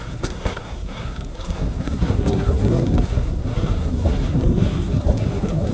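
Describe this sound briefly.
Wind buffeting the camera microphone as a Nukeproof Mega 275 enduro mountain bike descends a dirt trail at speed, mixed with tyre rumble and the rattle of the bike over the ground.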